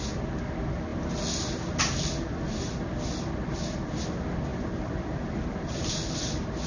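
Hula hoop spinning around an outstretched arm, a faint swish or rub repeating with each turn, with one sharp click about two seconds in.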